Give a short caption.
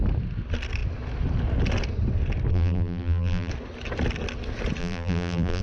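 Mountain bike being ridden over a dirt trail: steady tyre and wind rumble on the microphone, broken by frequent short rattles and crunches as the bike rolls over rough ground and debris.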